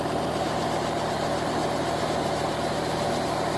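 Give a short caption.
Robinson R44 helicopter at ground idle: its six-cylinder Lycoming piston engine and turning main rotor running steadily, with a constant low hum.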